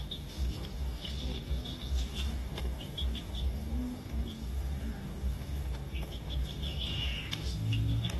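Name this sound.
bird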